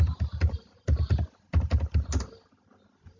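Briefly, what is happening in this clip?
Keystrokes on a computer keyboard.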